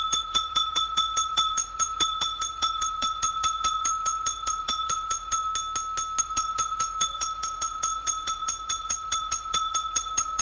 Soundscapes > Urban
Campana camion de basura - El Salvador
Percussive sound. Garbage truck bell in Sonsante, San Salvador. November 2024.
america, bell, central, el, field, garbage, recording, salvador, truck